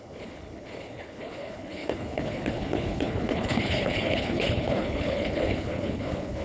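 About ten sharp taps in an even rhythm, roughly four a second, starting a little over one and a half seconds in and fading out, over the steady background noise of an ice rink.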